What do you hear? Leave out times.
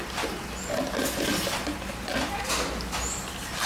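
Irregular small clicks and knocks of a plastic pacifier against a metal milk can as a baby monkey grips the can and sucks at the pacifier.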